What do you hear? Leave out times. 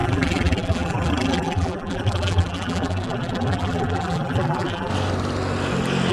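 Motorcycle engine running on the road with traffic noise.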